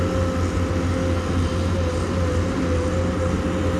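XCMG XE215C crawler excavator's Isuzu 6BG1 six-cylinder diesel engine running steadily as the machine works its boom, a deep even drone with a steady high whine over it.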